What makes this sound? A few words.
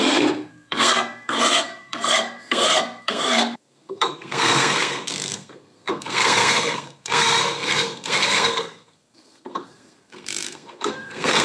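file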